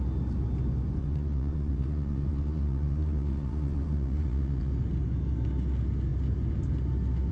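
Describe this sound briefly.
Steady, loud low drone inside the main cabin of a Boeing 757-200 airliner, from its engines and the air rushing past the fuselage. It stays even throughout, with faint thin tones above the rumble.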